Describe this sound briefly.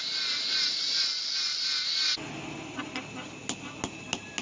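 Scattered light clicks and taps.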